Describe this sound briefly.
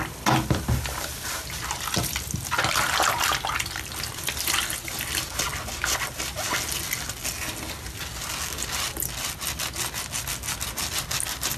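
Wet, soapy sponge being squeezed and rubbed by hand in a sink, with water and lather squelching and dripping in irregular bursts.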